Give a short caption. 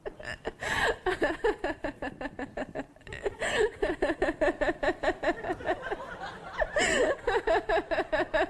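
People laughing heartily: long runs of rapid ha-ha pulses that slide down in pitch, one outburst following another.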